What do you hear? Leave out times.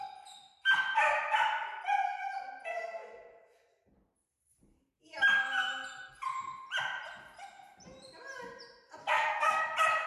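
A dog barking and yelping in quick, high-pitched runs, bout after bout, with short pauses between.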